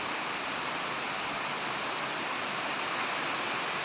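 Heavy typhoon rain falling steadily, an even, unbroken hiss of downpour.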